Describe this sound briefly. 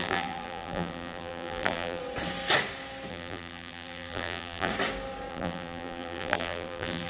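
Factory machinery running on a thermoforming plant floor.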